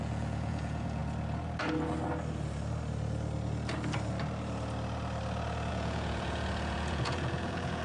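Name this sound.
excavator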